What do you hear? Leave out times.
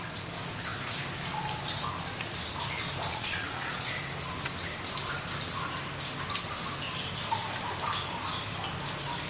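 Water dripping from mineral runoff formations on a mine tunnel's rock roof into shallow pools on the floor: many irregular drips plinking and splashing over a steady background of trickling water.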